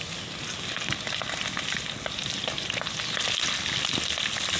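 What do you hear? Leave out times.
Armadillo chicharrones frying in fat in a steel pan over a wood fire, sizzling steadily with frequent sharp pops and spatters.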